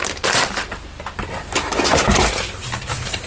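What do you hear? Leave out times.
Plastic packaging of soft-plastic bass lures crinkling and rustling as it is handled, in short irregular bursts.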